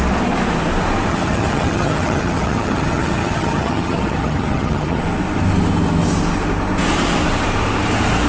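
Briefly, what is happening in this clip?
Heavy lorry's engine and road noise heard from inside the cab while driving slowly through town.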